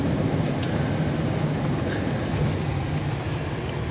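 Inside a car's cabin: a steady low hum of the engine and tyres as it rolls slowly over a wet parking lot.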